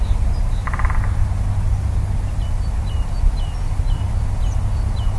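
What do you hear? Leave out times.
Forest ambience: a steady low rumble under many small, high chirps scattered throughout.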